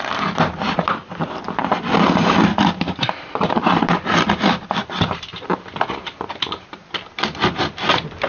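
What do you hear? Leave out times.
A box cutter slitting packing tape on a cardboard carton, with the tape peeled and torn away: irregular scraping, ripping and crackling of tape and cardboard, with many sharp clicks.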